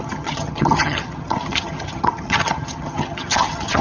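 Handball rally: a string of sharp smacks, each with a brief ring, as a rubber handball is slapped by hand and strikes the concrete wall and floor, with players' shoes scuffing on the court.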